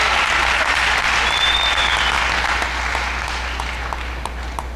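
Audience applauding, the clapping dying away over a few seconds to a few scattered claps.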